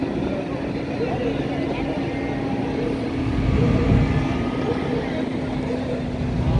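Power soft-top mechanism of a Rolls-Royce Phantom Drophead Coupé running with a steady hum as the roof folds away under the rear deck; the hum stops shortly before the end. Crowd chatter throughout.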